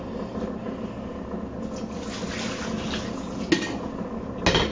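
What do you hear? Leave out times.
Kitchen handling sounds: dishes, pans and utensils knocking and clinking in scattered, irregular clicks and knocks.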